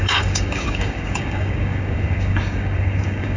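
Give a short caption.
Tableware clinking during a meal.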